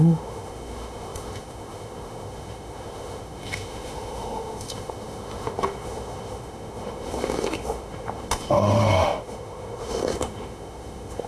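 Eating sounds from cold buckwheat noodle soup (mul makguksu) in a steel bowl: quiet chewing and light clicks of steel chopsticks against the bowl. About nine seconds in comes one loud, short slurp of the broth.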